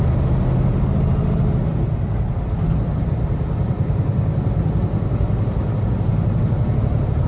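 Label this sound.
truck engine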